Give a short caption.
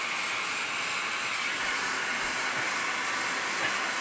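Vacuum cleaner running steadily with a loud hiss of air through the hose.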